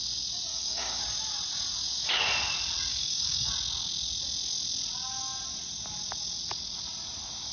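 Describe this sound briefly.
Cicadas singing in a loud, steady, high-pitched chorus.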